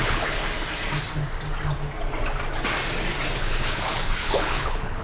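Floodwater sloshing and splashing unevenly around the legs of someone wading through it.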